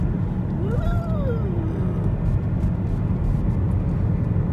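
Steady low road and engine rumble inside a moving car's cabin. About a second in, one brief whine rises and then falls in pitch over about a second.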